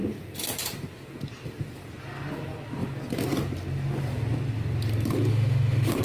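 A plastic-wrapped cardboard parcel being handled and turned over on a tiled floor: short rustles and knocks, four or so of them, with a low steady hum coming in during the second half.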